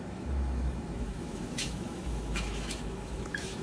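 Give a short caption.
A perforated aluminium fry basket and a wire skimmer being handled over a fish-fry pot: a few light metal clinks and knocks over a steady hiss, with short bouts of low rumbling.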